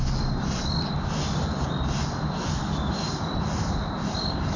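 Insects calling outdoors in an even, pulsing rhythm, about three high chirps a second over a thin steady high whine, with a low rumble underneath.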